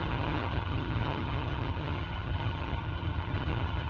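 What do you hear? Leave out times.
Motorcycle under way: a steady engine note over a heavy low rumble.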